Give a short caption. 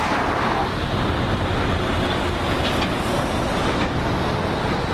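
Road traffic passing close by, articulated lorries among it: steady tyre and diesel engine noise that swells and fades as each heavy truck goes past.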